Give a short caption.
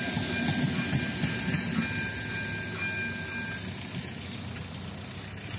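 Passenger train coaches rolling past and away over the rails, a low rumble that fades as the train leaves.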